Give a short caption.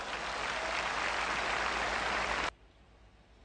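Crowd applauding on and off.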